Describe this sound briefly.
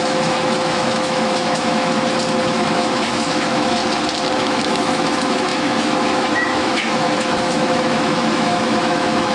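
Steady loud rushing noise with a constant hum from a commercial kettle corn popping kettle and the overhead exhaust hood above it, running at an even level throughout.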